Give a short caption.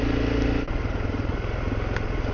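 Honda CRF300 Rally's single-cylinder engine running steadily while riding a dirt track at low speed.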